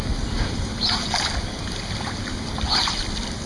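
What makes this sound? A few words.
wind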